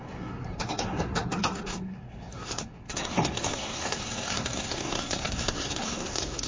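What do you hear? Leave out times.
Tools working on metal: a quick run of clicks and knocks.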